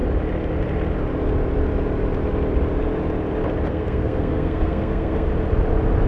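Vehicle engine running steadily under load, climbing a steep hill.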